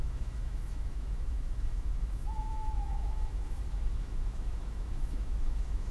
Pergola, Malvern, UK - Owl Apple Ducks
Early morning after a breezy night owls call, apples fall, ducks arrive and leave and I come to recover the recorder.
England, United Kingdom, 10 October, ~06:00